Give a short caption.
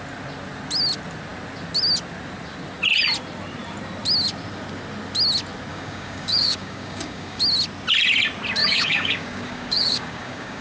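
Budgerigars chirping.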